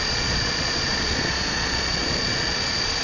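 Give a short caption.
E-Sky Honey Bee King 3 RC helicopter in flight, heard from a camera mounted on its frame: the electric motor, gears and rotor give a loud, steady high whine over a rushing hiss.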